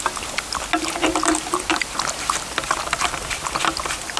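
Dog lapping water from a wooden bowl: many quick, irregular wet laps and small splashes.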